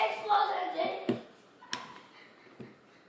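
A voice trails off in the first second. Then a hand staple gun gives three sharp clicks over about a second and a half as it drives staples through carpet into a wooden post.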